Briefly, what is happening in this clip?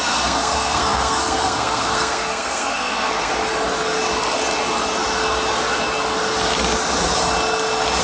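ProTeam Super Coach backpack vacuum running steadily with a constant motor whine as its floor tool is pushed across carpet.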